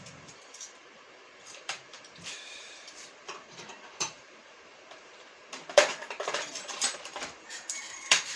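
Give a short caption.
Small metal parts of a sewing-machine thread stand clinking and clicking as they are handled and fitted together by hand.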